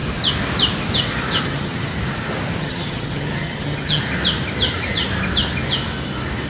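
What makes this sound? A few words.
bird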